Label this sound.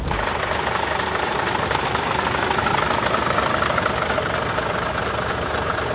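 truck engine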